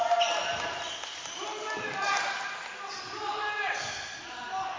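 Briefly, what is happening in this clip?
A basketball being dribbled on a hardwood gym floor, with repeated bounces under players' indistinct calls and shouts.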